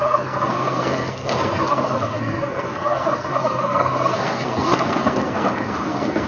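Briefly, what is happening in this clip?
Sur-Ron X electric dirt bike riding off-road.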